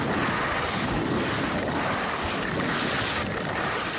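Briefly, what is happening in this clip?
Wind buffeting the microphone with the steady hiss and scrape of carving on packed snow during a fast downhill run, loud throughout with many short flutters.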